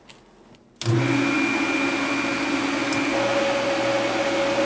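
PrimeWeld TIG325X welding machine switched on and running: a loud, steady hiss with a low hum that starts suddenly about a second in, and the hum tones shift partway through.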